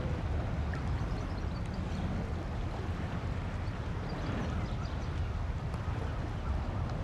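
Steady low engine hum of a small general cargo ship under way, over a constant wash of wind and water noise, with faint high bird chirps scattered through it.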